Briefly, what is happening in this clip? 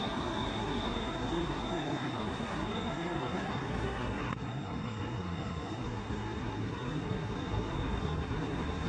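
Bangkok BTS Skytrain electric trains at an open-air elevated platform: steady rumble and hum of train running noise.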